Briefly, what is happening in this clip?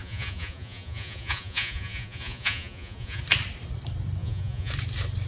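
Soft tearing and crinkling of fiberglass mat being pulled apart and handled by hand.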